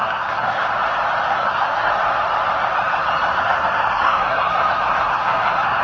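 Police car siren sounding continuously over a crowd's noise, the signal of officers clearing pilgrims camped in the roadway.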